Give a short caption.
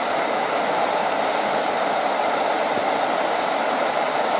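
Water rushing steadily over the rocks of a shallow river riffle.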